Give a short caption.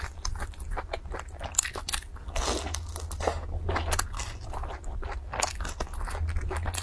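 Close-miked biting and chewing of fried dough sticks (youtiao) soaked in a milky drink: a dense run of crunchy, wet mouth sounds. A steady low hum runs underneath.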